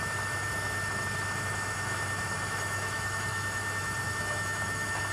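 Steady electrical hum with a thin, constant high whine over it, unchanging throughout. There is no other sound.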